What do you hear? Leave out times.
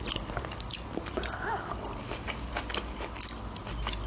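Close-miked chewing of sushi rolls, with many short, irregular clicks and crackles of biting and crunching.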